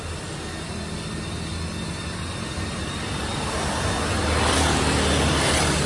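Motor vehicle engine rumbling steadily, swelling louder about three and a half to five and a half seconds in, as a vehicle passes close by.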